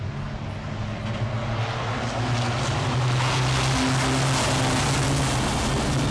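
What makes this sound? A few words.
racing truck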